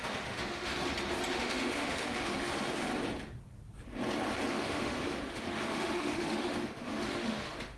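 Small toy train cars being pushed by hand along a plastic track, their wheels making a steady rolling whir. The whir stops briefly about three and a half seconds in, then starts again.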